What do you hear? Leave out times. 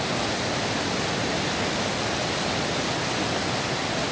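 Steady rushing of a whitewater mountain creek and waterfall cascading over boulders.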